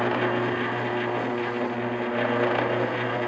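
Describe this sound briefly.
Electric ice cream maker with a frozen freezer bowl running, its motor turning the paddle with a steady hum, as cold custard is poured in through the top to start churning.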